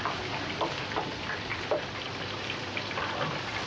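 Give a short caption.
Deep-fat fryer sizzling and crackling as a breaded plaice fillet fries in a wire basket.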